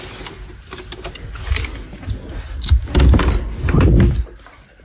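Handling noise from a handheld phone camera: scattered light clicks and knocks, then two heavy rubbing thumps about three and four seconds in as the phone brushes against the cabin wall.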